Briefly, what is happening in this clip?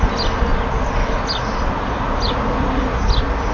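Distant heavy-vehicle and machinery rumble.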